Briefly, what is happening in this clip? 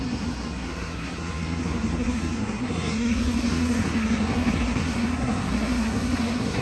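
Heavy diesel engine running steadily.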